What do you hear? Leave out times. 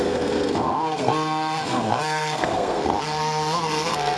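The petrol two-stroke engine of a 1/5-scale RC car running, its pitch rising and falling with the throttle.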